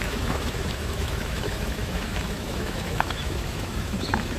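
Steady outdoor ambient hiss with a few faint clicks, one about three seconds in and another about a second later.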